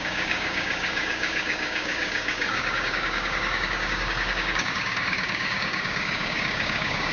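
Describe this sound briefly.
Stationary engine running steadily with an even, fast knocking beat, driving a band saw through V-belts.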